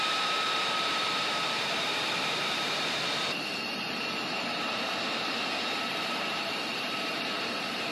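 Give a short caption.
Fighter jets taxiing at idle thrust: a steady jet-turbine hiss with a high whine on top, from F-35A and F-15C aircraft. The sound changes abruptly a few times as clips change, and in the last section, with an F-15C rolling past, the whine starts a little higher and settles lower.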